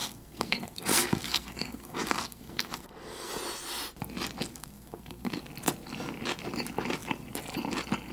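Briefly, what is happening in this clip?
Close-miked biting and chewing of a chicken burger, a soft bun around crispy fried Cajun chicken, with many sharp, irregular crunches.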